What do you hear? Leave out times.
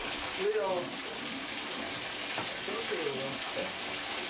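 Bath tap running into a partly filled bathtub.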